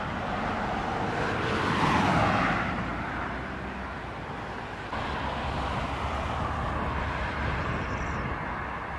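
Road traffic: car tyre and engine noise, with one car passing close about one and a half to two and a half seconds in, swelling and fading away.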